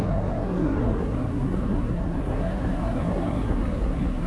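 Aston Martin Vantage Roadster's 4.0-litre twin-turbo V8 accelerating, its note rising until a sudden upshift about half a second in. It then pulls on more quietly under heavy wind and road noise with the top down.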